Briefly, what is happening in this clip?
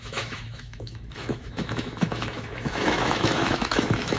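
Packing paper inside a new backpack crinkling and rustling as hands pull it out.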